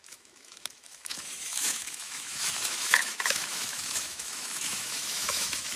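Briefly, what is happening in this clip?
Dry, shredded wood and stringy bark being torn and snapped off a dead trunk by a gloved hand.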